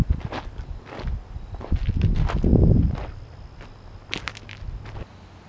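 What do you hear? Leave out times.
Irregular footsteps on the gravel ballast of an old railroad bed.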